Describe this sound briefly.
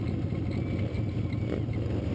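Motorcycle engine running steadily, heard through a camera mounted on the bike.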